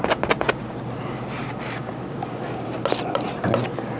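Palette knife scraping across the wet oil paint on the canvas in a quick run of short strokes, cutting a clean edge along the bottom of the painted barn. It is followed by a quieter stretch and a few sharp knife clicks and scrapes about three seconds in.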